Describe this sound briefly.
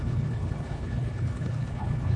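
Steady low hum with a faint high whine over it, the background noise of the recording setup.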